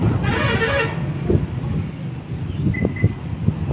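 Street traffic noise: a steady low engine rumble, with a vehicle horn sounding for under a second about half a second in and two short high beeps near three seconds.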